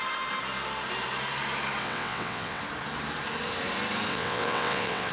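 Car driving along a street, heard from inside its cabin: a steady low engine hum under tyre and road noise, with the engine note wavering about three and a half seconds in.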